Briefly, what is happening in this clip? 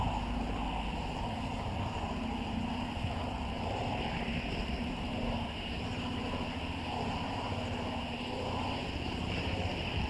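Steady rumbling whir of a model train running fast along the layout's track, heard from on board the moving train.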